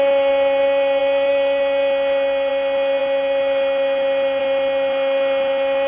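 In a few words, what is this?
commentator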